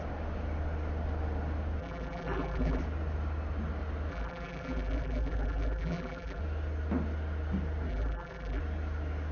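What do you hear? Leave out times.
A steady low hum throughout.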